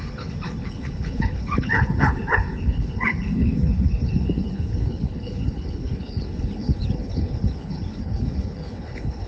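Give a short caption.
A dog barking in several quick runs of short, sharp barks.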